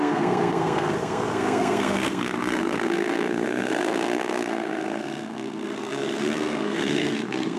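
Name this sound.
quad bike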